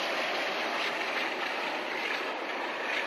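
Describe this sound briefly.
Jet noise from a Boeing 737-400's CFM56 turbofan engines as the airliner passes low on landing.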